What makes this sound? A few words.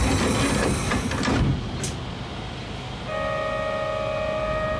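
train horn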